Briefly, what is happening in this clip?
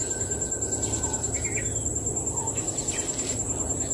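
Insects trilling in one steady, high-pitched unbroken note, with a few faint bird chirps and scattered clicks.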